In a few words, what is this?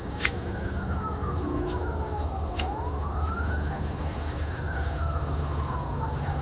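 siren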